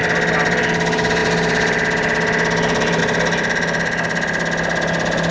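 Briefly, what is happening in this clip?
Rottler F69A CNC machine surfacing a Waukesha cylinder head with its large spinning CBN cutter: a steady machine whine over a steady low hum.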